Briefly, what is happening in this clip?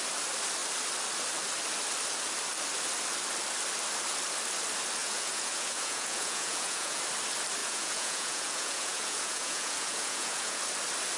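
Mountain stream rushing through boulder rapids: a steady, even rush of water.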